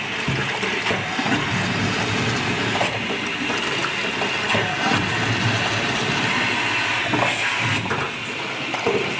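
Bucket-milker washer running its wash cycle: a vacuum pump runs while wash water is sucked up through the milker claw and hoses into the washer's clear chamber, a steady hissing rush of air and water.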